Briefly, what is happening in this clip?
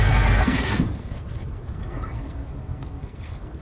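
Workshop tools working a knife blade and a wooden handle blank: a loud, steady rasping noise in two stretches.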